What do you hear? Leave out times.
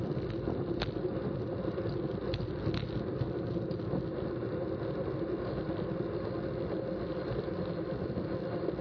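Road racing bicycles rolling fast in a pack on a paved road: steady wind rush on a bike-mounted camera's microphone with tyre noise, broken now and then by sharp clicks and rattles.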